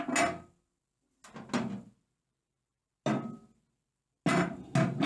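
Hard knocks and clacks from the sturdy turntable roller ring of an old Samsung microwave being handled and tapped in the oven cavity. A few single knocks are spread out, then four come in quick succession near the end.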